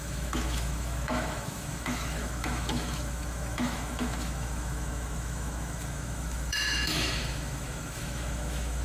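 A spoon stirring broth in a stainless steel pot, clinking against the pot's sides about twice a second, with two louder clanks about seven seconds in.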